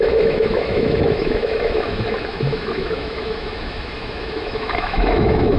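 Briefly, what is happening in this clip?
Muffled underwater sound from a camera held under lake water.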